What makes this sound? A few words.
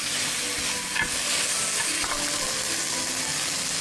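frying meat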